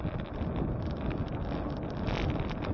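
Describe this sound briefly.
Wind buffeting the microphone during a bicycle ride: a steady rush of low noise that swells and eases a little, with no distinct events.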